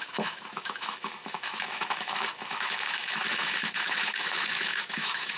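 Wire whisk stirring a stiffening coconut-flour bread dough in a glass bowl: faint, quick, irregular clicks and taps of the wires against the glass.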